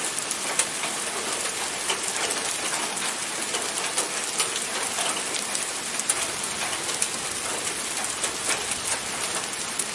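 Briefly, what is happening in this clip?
Steady rain falling, with individual drops striking close by here and there.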